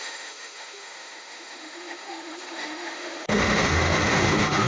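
Countertop glass-jar blender grinding dry dog kibble into powder: a steady motor whir for about three and a half seconds, then it suddenly turns much louder and harsher as it grinds the kibble.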